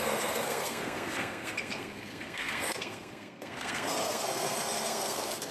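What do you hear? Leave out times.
Chain link fence machine running.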